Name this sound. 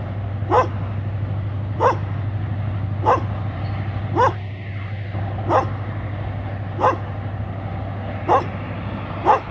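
dog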